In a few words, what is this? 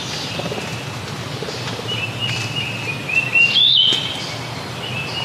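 vireo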